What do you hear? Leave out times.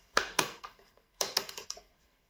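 Hard plastic clicking, knocking and rattling from a plastic toy pickup truck being handled and worked on with plastic toy tools. Irregular clusters of clicks.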